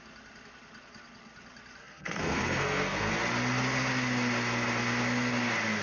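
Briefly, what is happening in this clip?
250cc liquid-cooled engine of a homemade winch starting up.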